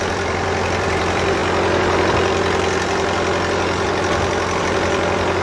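Vintage farm tractor engine running steadily at low speed as it tows a wagon along a trail.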